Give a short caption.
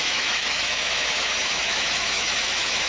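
Sawmill band saw running steadily, its blade sawing lengthwise through a large timber block: an even, unbroken hiss and whine with no pauses.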